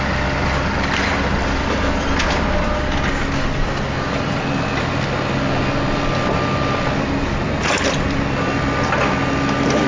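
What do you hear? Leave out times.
Doosan crawler excavators' diesel engines running under load while their demolition grapples work wreckage.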